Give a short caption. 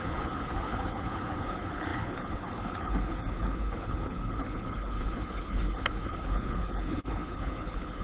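KTM RC 200 motorcycle being ridden at a steady speed, heard from on board: wind buffeting the microphone with a heavy low rumble over the engine's steady running, with a steady high tone throughout.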